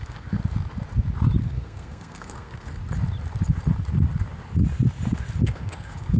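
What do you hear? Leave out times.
Hooves of a ridden horse thudding on arena dirt in an uneven run of soft beats.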